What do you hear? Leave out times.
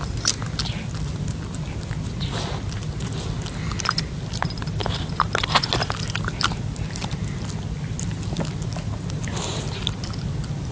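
Shiba Inu gnawing on a hard Himalayan cheese chew: irregular crunches and clicks of teeth on the chew in scattered bursts.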